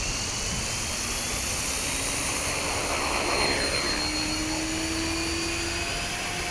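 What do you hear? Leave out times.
MSH Mini Protos electric RC helicopter.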